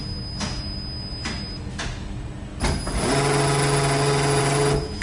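Injection moulding machine whose hydraulic pump is driven by a retrofitted servo motor, working through its cycle: a few sharp clicks of the machine, then about three seconds in the servo pump comes up to speed into a loud, steady hum for about two seconds and cuts off suddenly.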